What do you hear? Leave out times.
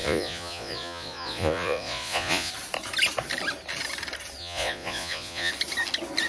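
Budgerigars chattering and warbling: a continuous stream of quick chirps, clicks and squeaky notes, with brief lulls.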